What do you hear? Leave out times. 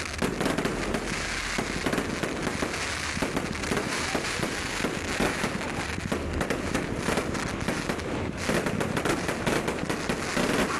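Fireworks display going off in a rapid, continuous barrage: many sharp bangs of aerial bursts in quick succession, mixed with crackling, with no pause.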